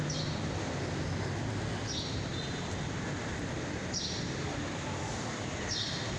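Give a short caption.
Steady road traffic noise from a highway, a continuous rumble with short light ticks now and then.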